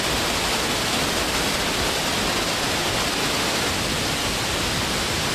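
Large waterfall in full spate, the water absolutely raging as it falls into a rocky gorge: a loud, steady rush with no let-up.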